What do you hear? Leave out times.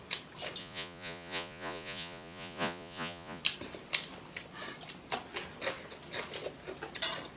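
Close-miked eating: rice being mixed by hand on a plate and chewed, with many irregular wet clicks and lip smacks. A sharp crunch.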